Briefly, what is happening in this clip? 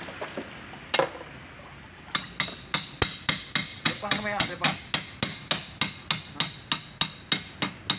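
Metal-on-metal hammer strikes on the trim-and-tilt bracket of a Mercury 75 hp outboard. Two single knocks come first.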